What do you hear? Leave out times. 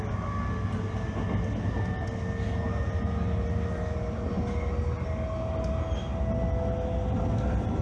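JR East E531 series electric train running, heard from inside the car: the VVVF inverter and traction motor whine in several tones that slowly rise in pitch over the wheel and rail noise as the train gains speed.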